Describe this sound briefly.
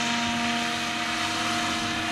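Radio-controlled scale Bell UH-1N / 412 twin Huey model helicopter flying, a steady mechanical whine and rotor hum.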